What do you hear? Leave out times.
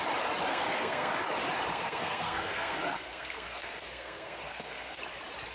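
Heavy typhoon rain pouring steadily on foliage and ground.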